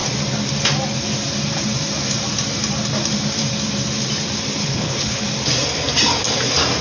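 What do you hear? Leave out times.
Youtiao (Chinese fried dough sticks) deep-frying in hot oil, a steady sizzle. Occasional sharp clicks come as the sticks are turned and lifted out with long chopsticks into a wire basket.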